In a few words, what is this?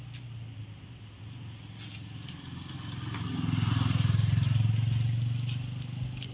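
vehicle engine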